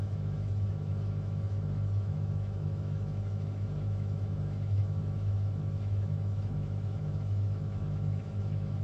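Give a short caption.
Beko bPRO500 washing machine running its calibration cycle: a steady motor hum as the empty drum turns.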